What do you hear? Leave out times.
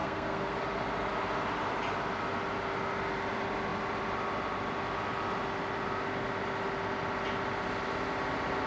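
Heavy diesel engines of a Liebherr HS 875 crawler crane and a wheel loader running steadily while the crane's diaphragm-wall grab works down into the loader's steel bucket.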